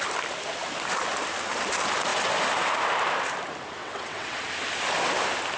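Small Black Sea waves washing onto a pebble beach, the surf swelling about two seconds in and again near the end, with scattered sharp clicks.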